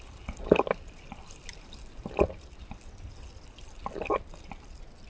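Water being drunk from a glass mug, close to the microphone: three separate wet gulps, each short, about a second and a half apart.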